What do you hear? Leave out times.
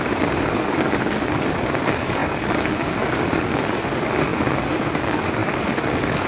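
Steady monsoon-season rain falling on leafy plants: an even hiss with individual drop hits ticking through it.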